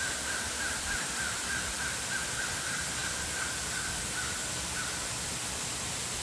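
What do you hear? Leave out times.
Steady background hiss, with a faint bird trill over it.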